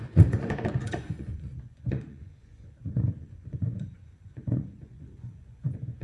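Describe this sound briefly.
Small metal measuring tools handled on a bench: an outside micrometer being closed over a telescoping gauge.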